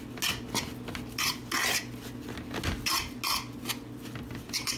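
Meatball mixture of crumbled plant-based burger and breadcrumbs being mixed by hand in a bowl: irregular short scrapes and knocks against the bowl, with a low thump about three seconds in.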